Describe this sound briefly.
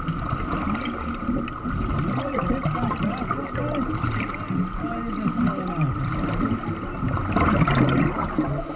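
Underwater sound of a surface-supplied diver breathing.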